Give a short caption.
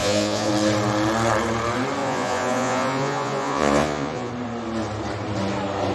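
A steady motor drone, its evenly pitched hum wavering slightly in pitch, over a noisy background.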